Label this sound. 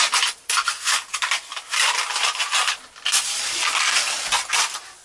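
wood stove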